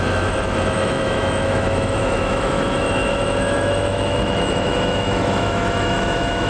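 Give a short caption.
Helicopter turbine engine and rotor running steadily on the ground, heard from inside the cabin: a low rotor beat under a layered engine whine.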